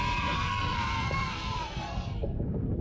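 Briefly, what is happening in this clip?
Wind buffeting a body-worn camera's microphone on an open boat at sea, a steady low rumble.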